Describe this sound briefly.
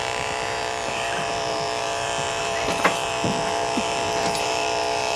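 Electric dog-grooming clippers running with a steady buzz.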